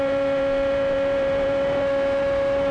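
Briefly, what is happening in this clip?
Slow Flyer 1400 RC plane's motor and propeller running steadily under power, a loud, even whine heard up close from the onboard camera.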